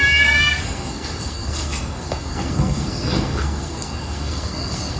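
Outdoor ambience of insects chirping steadily, with a short high-pitched whistled call in the first second over a low rumble.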